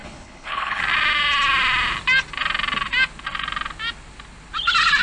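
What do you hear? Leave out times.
Penguins calling.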